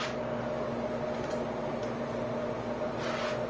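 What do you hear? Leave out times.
Steady hum of a window air conditioner running.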